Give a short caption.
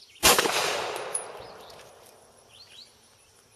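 Beretta 92A1 9mm pistol firing cast-lead hand loads: a few sharp metallic clicks as the pistol is handled.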